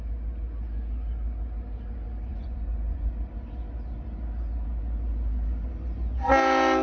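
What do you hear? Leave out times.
V/Line N class diesel-electric locomotive approaching with a steady low engine drone.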